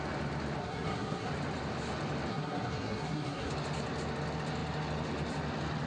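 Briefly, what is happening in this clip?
Diesel locomotives of a Reading and Northern freight train, with an EMD SW8 switcher among them, running with a steady low engine drone.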